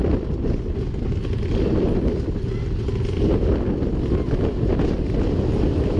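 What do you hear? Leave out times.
Slinky Dog Dash steel roller coaster train rumbling along its track at speed, with wind buffeting the ride-mounted microphone in a steady deep rush.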